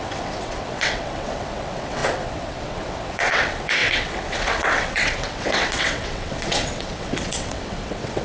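Footsteps on a floor littered with grit and fallen plaster: a string of sharp crunches and clicks, sparse at first and thickest from about three to eight seconds in.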